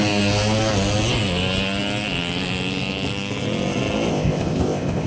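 Drag racing motorcycle accelerating flat out down the strip, its engine pitch climbing and then dropping back at each of several gear changes.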